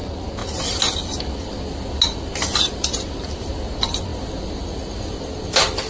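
Steel ladle clinking against a stainless steel pot while stirring boiled toor dal. The clinks are irregular, with two sharper knocks about two and five and a half seconds in.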